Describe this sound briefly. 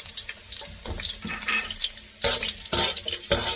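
Chopped garlic frying gently in olive oil on low heat in an aluminium paella pan, a steady sizzle.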